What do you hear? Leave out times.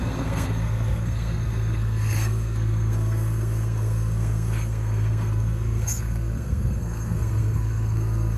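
JCB backhoe loader's diesel engine running steadily under hydraulic load as the backhoe arm digs soil, with a few brief knocks and scrapes from the bucket.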